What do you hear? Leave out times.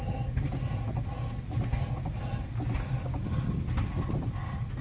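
Pre-1875 Woodbury, Booth & Co. horizontal steam engine running, with a regular beat and the hiss of escaping steam, over a steady low rumble.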